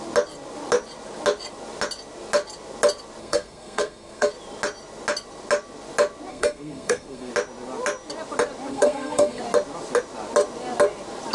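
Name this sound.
hammer on anvil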